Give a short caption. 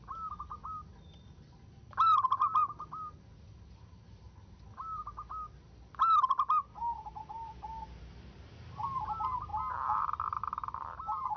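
Zebra dove (perkutut) giving its 'ngerot' (kerot) call.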